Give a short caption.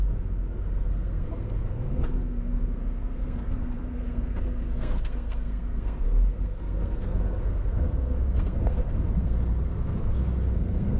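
Scania R450 articulated lorry driving: a steady low engine drone and road rumble.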